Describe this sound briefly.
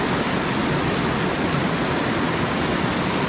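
Steady rush of falling water from a mountain waterfall.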